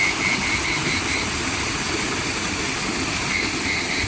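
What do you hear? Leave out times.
Frogs calling.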